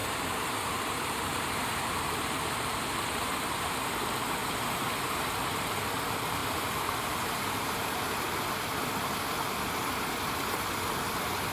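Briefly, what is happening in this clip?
Steady rush of a small spring-fed creek, water spilling over rocks in a low cascade.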